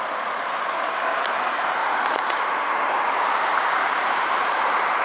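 Steady street traffic noise, a continuous hiss of cars on the road, with a few faint clicks.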